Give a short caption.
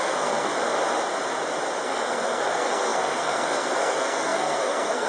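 Indoor swimming-pool hall ambience: a steady, even wash of noise, water and the echoing hall blended together, with nothing standing out.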